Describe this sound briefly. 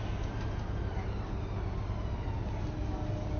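Riding inside a double-decker bus as it drives: a steady low rumble from the engine and running gear.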